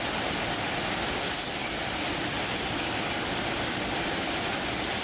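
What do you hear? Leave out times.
Stationary EF210 electric locomotive running with a loud, steady mechanical noise.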